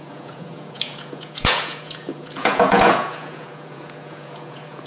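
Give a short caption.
Knife blade scraping and cutting a raw adductor muscle off a pen shell.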